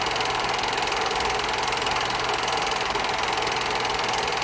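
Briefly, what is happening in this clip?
Steady mechanical whirring and clatter of a running film projector, with an even electrical hum underneath.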